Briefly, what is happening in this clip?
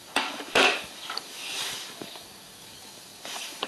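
Hard plastic tackle boxes being handled on a table.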